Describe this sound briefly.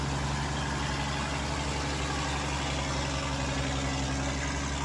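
Heavy vehicle engine running steadily.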